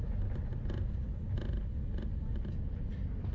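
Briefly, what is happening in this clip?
Cabin noise of an Airbus A350-900 taxiing: a steady low rumble from the Rolls-Royce Trent XWB engines at taxi power and the wheels rolling over the pavement.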